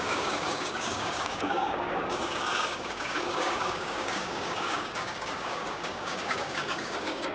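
Freight train of tank cars rolling past close by, a steady rumble with the clatter of steel wheels on the rails.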